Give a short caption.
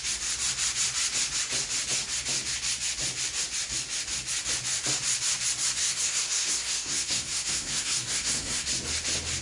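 Sandpaper on a hand sanding block, rubbed back and forth over body filler on a plastic motorcycle fairing panel to flat the filler down by hand. Steady rapid strokes.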